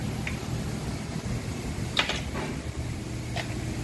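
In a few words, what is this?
workshop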